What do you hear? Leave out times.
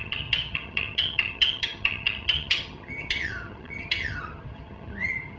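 Pet parrot chirping.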